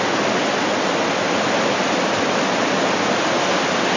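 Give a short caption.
Floodwater of a stream in spate rushing in steady whitewater over its banks and around trees.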